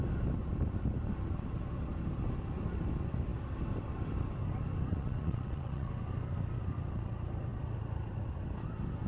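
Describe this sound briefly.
Steady engine and road noise of a vehicle cruising along a highway, a low rumble with a faint wavering whine.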